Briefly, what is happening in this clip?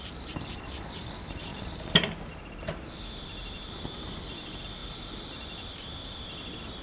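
Butterfly 828 kerosene pressure lantern burning with a thin, high whistle that slowly falls in pitch.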